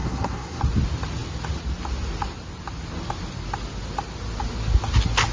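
Ping-pong ball bouncing repeatedly on a table-tennis paddle: light, sharp ticks at about two a second, a little louder near the end.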